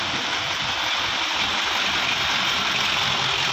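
Tractor diesel engine running steadily at low revs while pulling a trailer heavily loaded with sugarcane, under a steady hiss.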